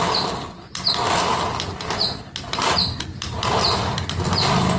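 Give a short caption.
Small birds chirping.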